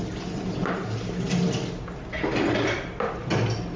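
Wooden spoon stirring diced potato, carrot and green beans in a large plastic bowl: soft wet mixing noise, with a sharp knock of the spoon against the bowl about a second in and two more just past three seconds.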